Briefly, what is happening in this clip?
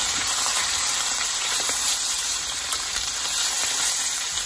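Floured chicken pieces and garlic frying in olive oil in an enamel pan: a steady sizzle as they are turned with tongs.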